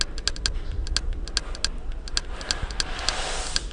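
Computer keyboard keys pressed in quick succession, faint clicks at about four a second as a menu is scrolled through.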